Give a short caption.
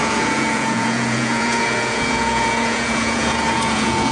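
Sanitaire commercial upright vacuum running steadily as it is pushed over carpet: a constant motor whine over airflow hiss, with a few sharp ticks.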